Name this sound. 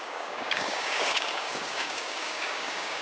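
footsteps on pebbles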